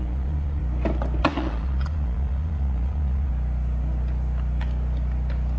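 A toothed concrete prep tool being lined up and twisted onto a floor grinder's drive plate: two sharp knocks about a second in, then a few faint clicks of the parts seating. A steady low hum runs under it.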